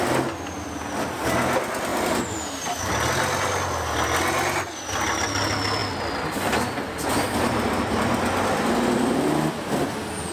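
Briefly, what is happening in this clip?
Tatra trial truck's diesel engine revving hard under load as it crawls and climbs a steep muddy section. The pitch swings up and down with some knocks and high whistling glides.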